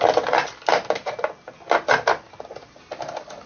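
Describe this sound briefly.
Irregular clicks, taps and rustles of plastic parts and wires being handled: wire plugs are worked loose from the RC tank's circuit board and the plastic turret ring gear is moved about. The clicks come in clusters.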